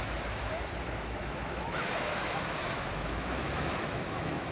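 Ocean surf washing onto the beach, with wind rumbling on the microphone. The sound changes abruptly about two seconds in.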